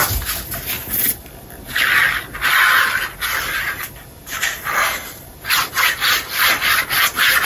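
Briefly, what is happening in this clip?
Paper being slid and rubbed flat by hand on a cutting mat.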